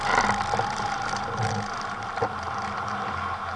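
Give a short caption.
Steady rush of air past a hang glider in flight, picked up by a camera mounted on the glider's frame, with a few light knocks.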